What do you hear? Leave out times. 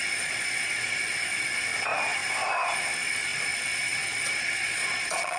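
Utensils clinking on kitchenware over a steady faint hiss.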